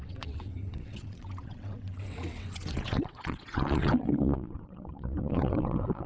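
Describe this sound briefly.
Seawater sloshing and splashing against a camera held at the surface beside a boat hull, over a low steady hum.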